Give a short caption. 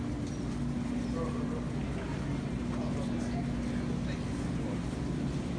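Steady low hum from a supermarket's open refrigerated display cases, one constant pitch under the general background noise of the store.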